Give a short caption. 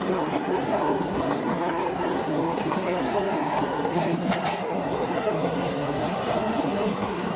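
New York City Subway R160A-1 train pulling out of a station and running past along the platform: a loud steady rumble of steel wheels on rail.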